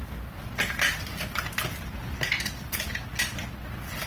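Irregular plastic clicks and knocks as a hard hat suspension's plastic headband and tabs are handled and set inside a plastic dome, the loudest about a second in.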